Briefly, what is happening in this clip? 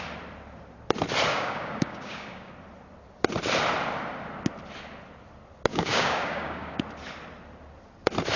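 A Planet X Blueberry Muffin 200 g eight-shot cake firing titanium gold coconut shells with blue star and gold strobe.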